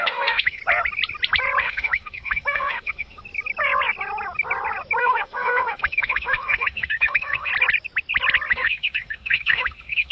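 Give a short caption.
Quail calling over and over.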